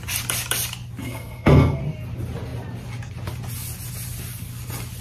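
Cloth rubbing and wiping along a tennis racquet frame, with soft rustles and small clicks, and one sharp knock just under two seconds in.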